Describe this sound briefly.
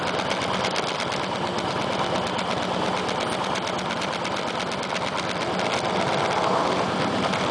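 Motorcycle engines idling and running at low speed, a steady engine noise throughout.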